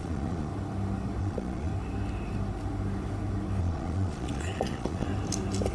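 Small clicks of hands working an electric plug with a screwdriver, with one sharp click about four and a half seconds in and a few lighter ticks after it, over a faint steady low hum.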